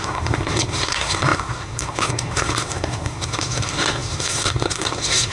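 Clear plastic binder pocket pages crinkling as photocards are slid into them by hand: a run of irregular crackles and rustles, with a sharper crackle about four seconds in.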